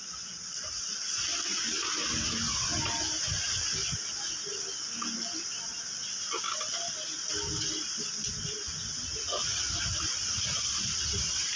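Irregular scraping, knocking and clicking of a window air-conditioning unit being worked loose in its wall opening, over a steady high hiss.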